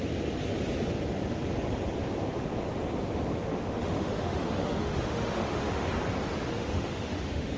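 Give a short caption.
Ocean surf.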